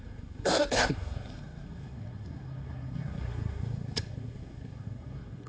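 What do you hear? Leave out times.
Motor traffic on the road alongside.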